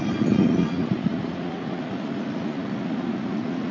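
Hankyu 5100-series electric train standing at a station platform, its equipment giving a steady low hum, with a louder rumble in the first second.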